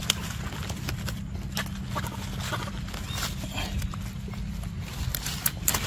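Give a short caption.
A macaque eating fruit close to the microphone: irregular smacking and chewing clicks.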